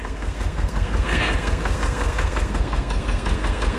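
Tractor engine idling steadily with an even, rapid low pulse.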